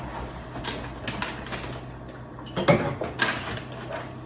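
Light clicks and taps of bottles and jars being handled on a kitchen shelf, a few scattered knocks over a faint steady low hum.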